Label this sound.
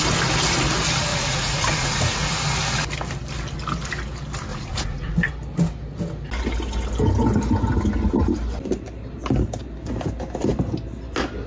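water tap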